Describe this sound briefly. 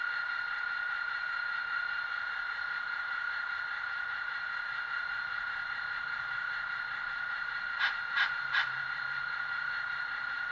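ESU LokSound sound decoder in an HO scale WAGR L class model locomotive playing a diesel engine idling through the model's small speaker: a steady hum of high tones with hiss and no deep rumble.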